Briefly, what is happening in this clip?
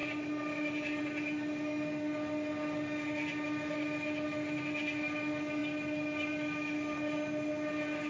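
Four-spindle, four-axis CNC router carving wooden balusters: the spindles run with a steady, unchanging whine over the rough noise of the cutters working the turning wood.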